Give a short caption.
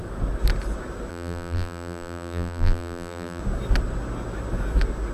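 Road and engine noise of a moving car heard from inside the cabin: a steady low rumble with scattered sharp clicks and knocks.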